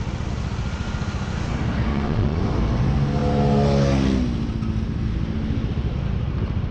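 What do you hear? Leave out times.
Motorcycle riding along the road: a steady low rumble of engine and wind.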